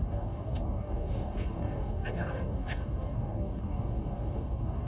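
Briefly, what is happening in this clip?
Steady low road and engine rumble inside the cabin of a moving SUV, with a woman talking over it throughout.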